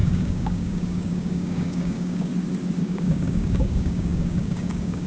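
A steady low hum with a rumbling rush beneath it, with one or two faint ticks.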